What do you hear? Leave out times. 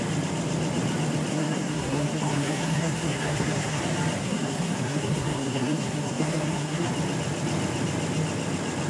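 Industrial sewing machine running continuously at speed, stitching fabric tape into piping cord (dori): a steady, even mechanical whirr with a fast stitching chatter.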